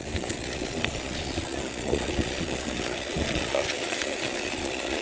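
Wind rush and rumble on the microphone while riding an iSinwheel S9 Max electric scooter, with a faint steady whine of its motor coming in about halfway through.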